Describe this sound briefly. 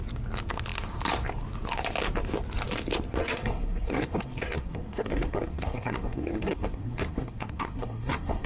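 Close-miked eating mouth sounds.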